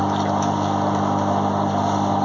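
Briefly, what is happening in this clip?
Beko front-loading washing machine running, its drum motor humming steadily as the drum turns and the laundry tumbles, with a few faint ticks.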